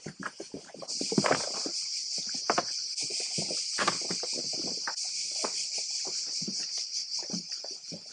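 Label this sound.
cicadas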